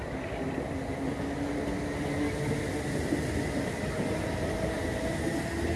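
Southern Class 377 Electrostar electric multiple unit moving slowly past on the platform road. A low rail rumble is overlaid with a few steady humming tones, and the sound grows gradually louder.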